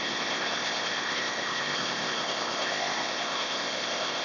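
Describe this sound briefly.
Power drill running a 1 1/4-inch paddle bit through a kayak's deck, boring a large hole.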